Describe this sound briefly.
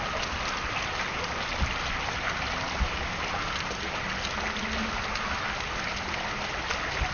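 Tiered cast-iron Coalbrookdale park fountain: water splashing and falling into its basins in a steady rush, flecked with small splashes.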